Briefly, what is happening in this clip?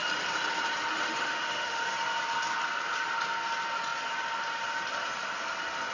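H0-scale model train running along the track: a steady electric motor whine over a continuous rolling rattle of wheels on rail, slowly fading as it moves away.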